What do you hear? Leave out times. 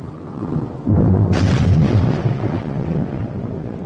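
Rain and thunder: steady rain builds.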